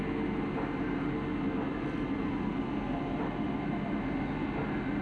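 Steady, unbroken drone of a docked passenger ship's engines running, a low hum with a faint high whine above it.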